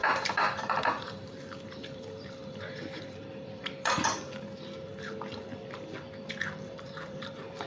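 Eating rice by hand from a ceramic plate: light clicks and scrapes as fingers mix rice and vegetables against the plate, with chewing and mouth sounds. A cluster of louder clinks comes in the first second and another about four seconds in.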